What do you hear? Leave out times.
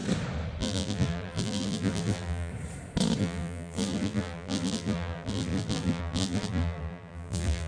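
Daytime fireworks display: a dense, continuous barrage of aerial shells and salutes bursting overhead. Many sharp bangs follow in quick succession and overlap into a steady low rumble.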